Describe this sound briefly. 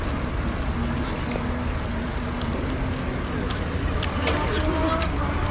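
Riding noise from a bicycle in motion: a steady rumble, with the bike's chain lock rattling as a run of faint ticks.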